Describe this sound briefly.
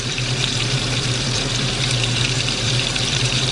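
Battered squid rings deep-frying in hot oil in a wok: a steady, even sizzle of bubbling oil, with a steady low hum underneath.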